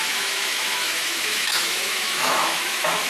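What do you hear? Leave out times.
New York strip steaks sizzling in melted butter in a 12-inch cast iron skillet as they are butter-basted.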